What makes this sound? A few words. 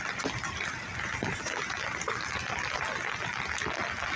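footsteps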